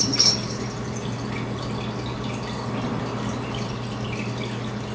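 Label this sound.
cat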